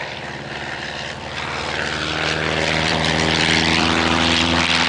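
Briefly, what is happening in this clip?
Propeller biplane engine flying past.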